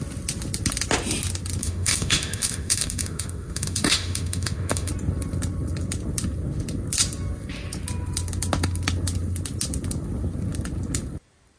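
Campfire of logs burning in a steel fire ring, crackling with frequent irregular sharp pops over a low steady rumble. It cuts off suddenly near the end.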